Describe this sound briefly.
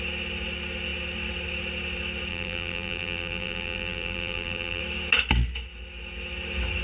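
Autocar Leach rear-loader garbage truck's diesel engine idling with a steady hum.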